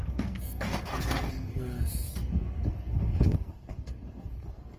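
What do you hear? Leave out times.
Screwdriver and hand work on the metal end cap of an L-410's electric propeller feathering pump motor during a carbon brush change.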